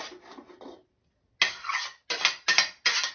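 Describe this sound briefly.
Metal fork and spoon clinking and scraping against a metal pot and pan as spaghetti is lifted and served, in quick runs of clinks with gaps between.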